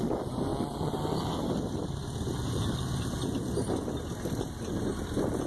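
Engine running steadily, a loud low-pitched drone that rises and falls a little.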